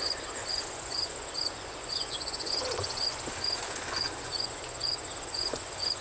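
Insects chirping in the grass: a steady, high, pulsing trill, with a second insect chirping in an even rhythm about two or three times a second.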